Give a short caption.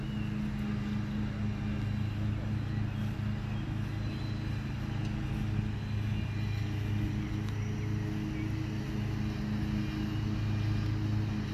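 Grillo FX27 zero-turn ride-on mower with a front deck, running steadily while cutting grass. Its steady engine hum grows gradually louder as it drives closer.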